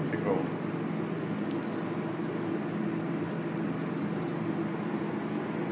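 Insects chirping in a steady run of short, high chirps, about two a second, over a low steady hum.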